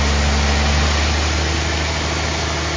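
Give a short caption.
Band sawmill running: a steady low motor hum under blade and machine noise.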